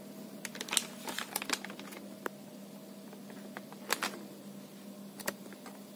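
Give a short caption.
Irregular light clicks and taps as a laptop palmrest-and-keyboard assembly is handled, coming in short clusters and single clicks, over a steady low hum.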